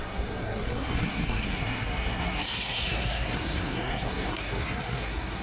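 Steady rumble of road traffic, with a short sharp hiss about two and a half seconds in.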